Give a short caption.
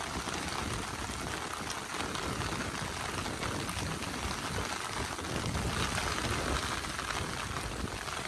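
Heavy rain pouring steadily, a dense hiss of drops, with a low rumble underneath that swells and dips.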